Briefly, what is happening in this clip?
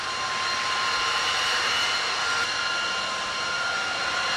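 Jet aircraft engine running: a steady loud rush with high, steady whining tones.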